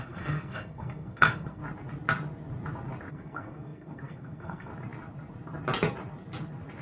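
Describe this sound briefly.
Metal spoon and fork clinking and scraping against a ceramic plate while eating: irregular sharp clinks, thickest in the first two-thirds.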